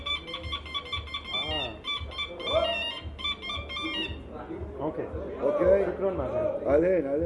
:jaramanah: :mazins sound gimmick: - twentysix